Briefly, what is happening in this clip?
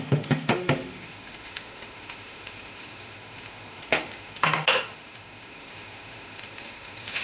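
Metal ladle stirring and scraping cooked rice in a stainless steel pan, folding it into fried grated coconut and tempering, with scattered scrapes and clinks against the pan over a faint steady sizzle.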